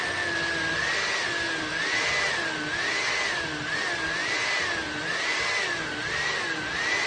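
Countertop blender running, giving a thick blackberry, banana and milk smoothie its final blend. Its motor pitch wavers up and down a little more than once a second.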